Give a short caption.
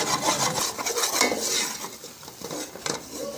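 Slotted metal spoon stirring and scraping gram flour as it roasts in oil in a metal pot, with irregular clinks of the spoon against the pot.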